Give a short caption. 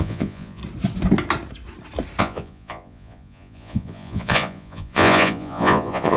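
Compression tester and hand tools being handled.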